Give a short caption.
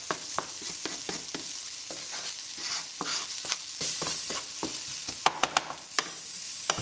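Diced boneless chicken with onion and masala frying in a non-stick pan, sizzling steadily while a spatula stirs it, scraping and tapping on the pan with many sharp clicks.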